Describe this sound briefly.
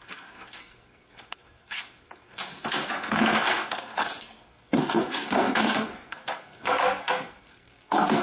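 Steel banding strap and banding tools being handled around an OSB wooden crate: irregular metallic rattles, scrapes and knocks against the wood, coming in separate bursts with short pauses between.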